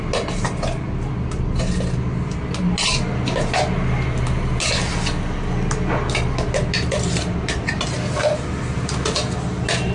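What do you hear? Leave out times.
A metal spoon clinking and scraping against a steel basin and a stainless steel mixer-grinder jar while paste is scooped out, in scattered irregular clicks, over a steady low hum.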